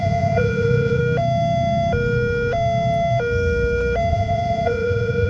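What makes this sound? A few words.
crossing siren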